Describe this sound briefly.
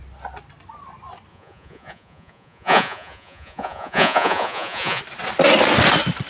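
Bursts of rustling and scraping in the palm foliage.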